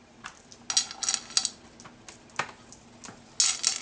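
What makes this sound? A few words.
dishes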